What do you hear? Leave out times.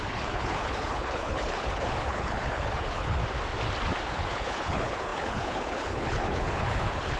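Fast, broken river water rushing and splashing around a canoe's hull as it runs a shallow rapid, with wind buffeting the microphone as a steady low rumble.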